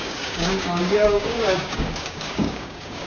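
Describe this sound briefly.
A plastic bag rustling as it is lifted and handled.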